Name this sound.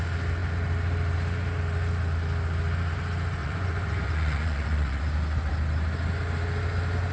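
bulldozer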